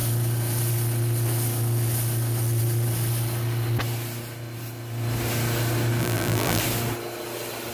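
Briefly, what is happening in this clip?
Yamaha 115 outboard motor running at a steady speed with the boat underway: a loud, even low drone over the rush of wind and water.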